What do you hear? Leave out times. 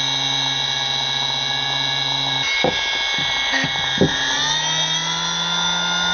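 The Dumore 8226 sensitive drill press's high-speed brushed motor running with a steady high whine.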